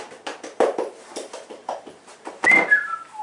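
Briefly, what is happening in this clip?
Someone whistling a slow tune in a few held and falling notes, over a run of clattering knocks from kitchen things being handled.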